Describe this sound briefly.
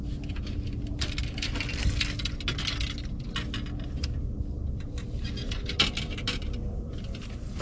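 A steady low rumble.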